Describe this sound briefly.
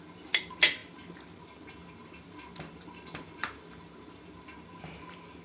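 Metal spoon clinking and scraping against ceramic plates as food is served from a bowl onto a plate.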